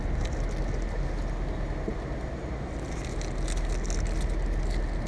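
Self-fusing rubber tape being unrolled, stretched and pressed around a cable termination, giving light crackling and clicking over a steady low rumble, with one sharp click at the start.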